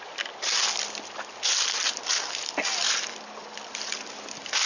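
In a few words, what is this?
footsteps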